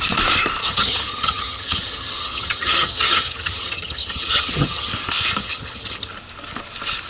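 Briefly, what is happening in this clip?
Irregular clicks, knocks and scrapes of hands working an outboard motor's rubber fuel hose and plastic quick-connector against a red plastic fuel tank and the motor's cowling.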